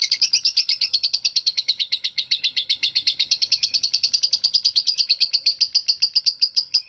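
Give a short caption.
Fischer's lovebird singing its long 'ngekek' chatter.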